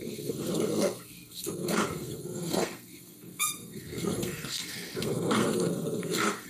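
Dog growling in repeated rough bursts while tugging on a toy, with a short high squeak about three and a half seconds in.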